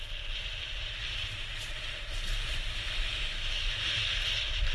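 Wind buffeting the microphone of a GoPro action camera on a skier moving fast downhill, a steady low rumble, with a hiss of skis sliding over snow.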